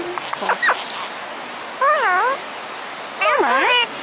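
Indian ringneck parakeets talking in mimicked human voices: a few quick, sharp squeaks about half a second in, then a wavering 'oh' near the middle, and a louder, falling, wavering 'oh' near the end.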